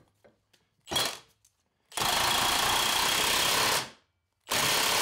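Milwaukee cordless impact wrench hammering a nut tight on an NP231 transfer case. A short blip comes about a second in, then two long bursts of hammering of about two seconds each, with a half-second pause between.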